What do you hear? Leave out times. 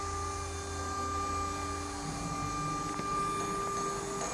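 Acctek AKM1530C1 ATC CNC router running: a steady high spindle whine over a low machine hum.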